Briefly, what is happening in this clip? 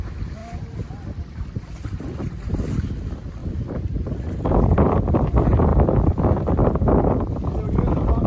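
Wind buffeting the microphone over choppy water.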